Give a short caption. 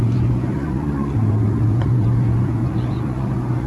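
A distant engine running steadily.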